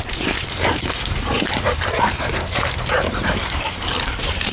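Two Dalmatians greeting each other, sniffing and shuffling about on a gravel path: a scatter of quiet short sniffs and scrapes.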